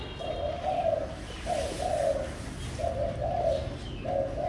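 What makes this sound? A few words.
dove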